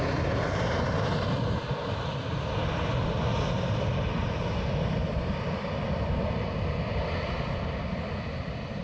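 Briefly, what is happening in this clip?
Boeing 757 jet engines at taxi power.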